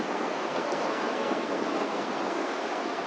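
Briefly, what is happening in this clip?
Steady rushing of running water, with a few faint clicks.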